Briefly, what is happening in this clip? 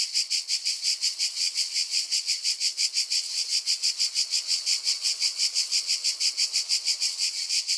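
A cicada singing at close range: a loud, high-pitched buzz made of rapid, even pulses that runs on without a break.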